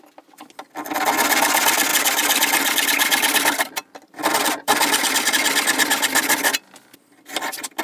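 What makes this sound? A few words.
coping saw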